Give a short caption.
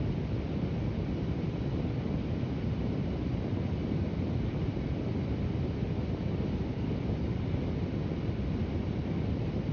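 Steady, unbroken low rumble of a vehicle.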